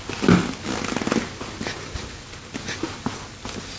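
Baby mouthing and gnawing on a whole apple, with small grunting and breathy noises. A brief, louder sudden sound comes about half a second in.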